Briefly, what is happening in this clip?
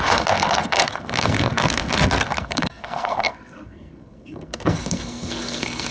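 Water poured from a plastic jug over raw almonds in a plastic bowl, setting them to soak for homemade almond milk.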